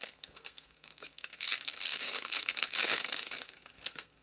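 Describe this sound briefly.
Foil trading-card packs being torn open and their wrappers crinkled, in repeated bursts of crackling with short pauses between packs.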